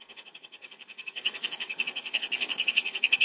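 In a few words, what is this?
scooter engine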